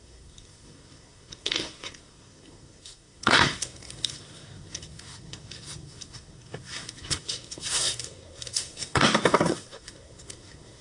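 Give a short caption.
Blue painter's tape being pulled off the roll and torn into strips.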